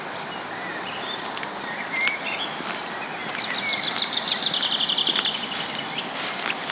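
Songbirds chirping over a steady background hiss, with one bird giving a fast trill about three and a half seconds in that lasts around two seconds.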